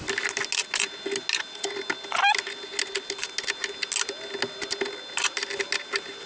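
Irregular metallic clinks and clicks of open-end wrenches on a Carbide router's collet nut and spindle as a spoilboard surfacing bit is fitted and the collet tightened, over a faint steady hum.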